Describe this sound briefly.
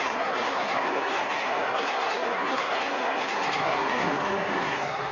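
Indian Railways express passenger train passing close at speed.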